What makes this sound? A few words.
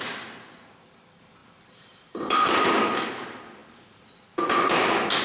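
impact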